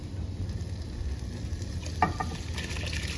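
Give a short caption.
Large aluminium pot of water heating on a gas stove with a steady hiss, with a few sharp metallic clinks and knocks against the pot.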